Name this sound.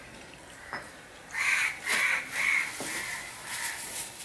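crow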